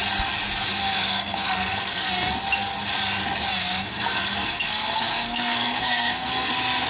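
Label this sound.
toy motor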